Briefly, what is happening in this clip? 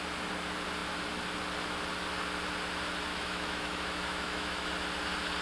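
Steady hiss with a low electrical hum, the recording's own noise floor; no distinct event stands out.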